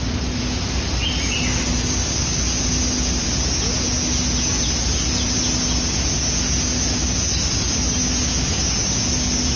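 Steady high-pitched drone of insects, growing louder about a second in, over a low rumble.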